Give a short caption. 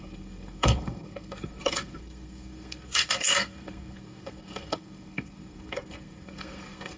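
A handled clay blade pressing down through a sheet of polymer clay onto a plastic cutting mat and being set down: a few separate sharp clicks and knocks.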